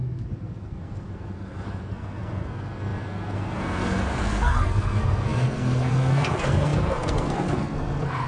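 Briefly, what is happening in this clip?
Car engine and road noise of a car being driven at speed.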